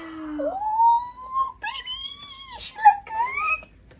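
High-pitched whining vocalisation: several long, drawn-out notes that glide up and down, with a rising note near the end.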